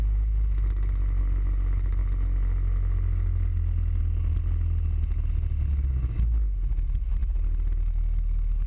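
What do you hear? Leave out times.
Suzuki Burgman 650 maxi-scooter being ridden at road speed: a steady low rumble of wind and road noise on the scooter-mounted camera, with the parallel-twin engine's drone underneath.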